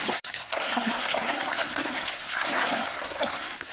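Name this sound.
water splashing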